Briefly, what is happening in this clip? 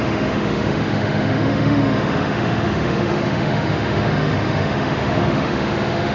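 Heavy diesel machinery running steadily: the engine of a Komatsu PC490 long-front demolition excavator, with a container truck's engine alongside.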